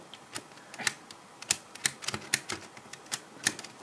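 Sharp, irregular clicks from the Dell Latitude D620 laptop's small wireless on/off switch being flicked back and forth by hand, roughly a dozen in a row.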